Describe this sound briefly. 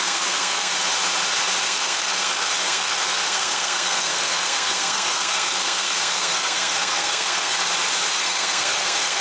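Welding arc of a torque-converter welding machine, with the torch running along the converter's seam.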